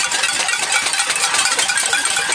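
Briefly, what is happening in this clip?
A crowd banging pots, pans and lids in a protest cacerolada: a dense, continuous metallic clatter of many rapid, overlapping strikes.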